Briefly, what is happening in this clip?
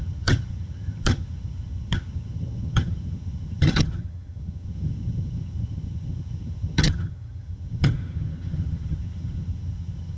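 Aerial fireworks shells going off.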